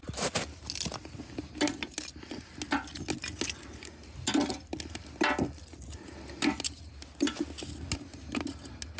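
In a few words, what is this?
wood fire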